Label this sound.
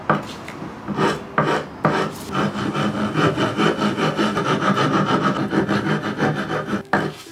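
file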